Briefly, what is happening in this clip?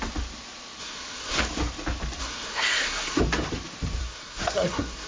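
Two dogs playing: scuffles and thumps on the carpet in three short bouts.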